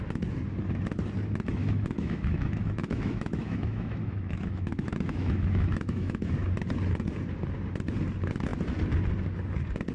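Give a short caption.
Aerial fireworks display: a continuous barrage of shell bursts and launches.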